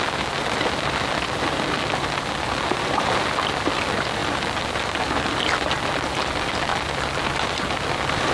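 Light rain pattering steadily, with a few faint clicks of a fork against a plate.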